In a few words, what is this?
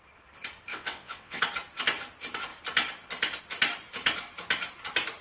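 hydraulic press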